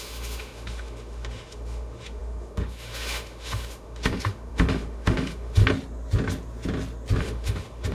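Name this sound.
water tap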